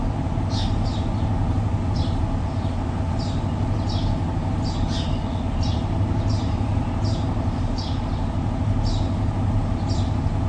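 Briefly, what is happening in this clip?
Steady hum of distant city traffic, with birds chirping over it.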